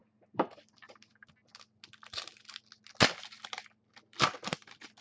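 Plastic wrapper of a football trading card pack being torn open and crinkled: a run of crackling rustles, with the sharpest crackle a little past halfway and another about four and a half seconds in.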